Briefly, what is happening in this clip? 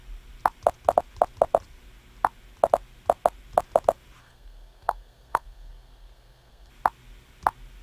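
Computer keyboard keys clicking in quick bursts of several strokes with short pauses between, as words are typed and deleted.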